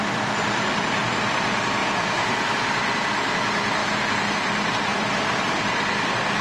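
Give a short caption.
Diesel engine of a Mack grapple truck running steadily, powering its hydraulic grapple crane as the grapple is worked onto a fallen tree's root ball.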